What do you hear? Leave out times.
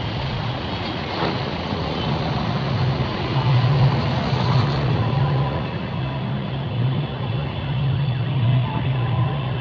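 Slow convoy of police vans passing on a wet cobbled street: engines running and tyre noise on the wet road.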